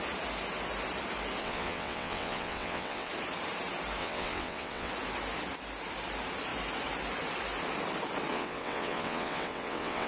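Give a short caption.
Heavy monsoon rain falling steadily on leaves, grass and vegetation, a dense even hiss.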